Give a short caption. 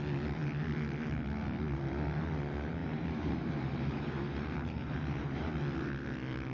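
Several motocross dirt bikes running hard together as they ride over the jumps. Their overlapping engine notes rise and fall continuously.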